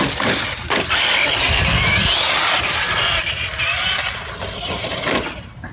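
Two sharp knocks about half a second in, then a Traxxas Slash RC truck's electric motor whining along with its tyres hissing on concrete as it speeds away, the whine rising in pitch and then fading.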